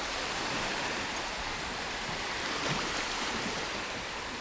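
Small waves washing and breaking along the shore in a steady rush, with wind blowing on the microphone.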